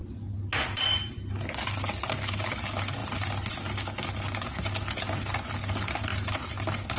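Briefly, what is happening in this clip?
A balloon whisk beating a thin, runny egg-and-oil batter in a bowl.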